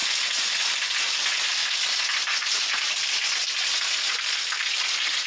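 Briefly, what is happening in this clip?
Small waterfall, thin streams pouring down a rock face and splashing onto rocks below: a steady, dense hiss.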